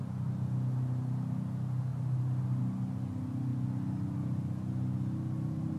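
A low, steady droning hum of several held low tones, which shift slightly in pitch about two seconds in.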